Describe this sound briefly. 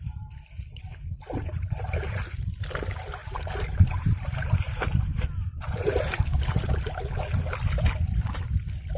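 Shallow muddy water splashing and sloshing as hands work in it.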